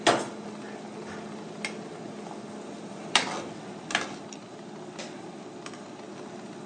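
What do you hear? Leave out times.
Pot of broth boiling hard on a gas burner, a steady bubbling hiss, while a metal ladle skims off the foam.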